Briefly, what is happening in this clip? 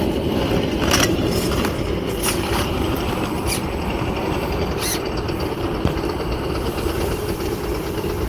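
RC rock crawlers, a Traxxas TRX-4 and a YK4106, climbing rock.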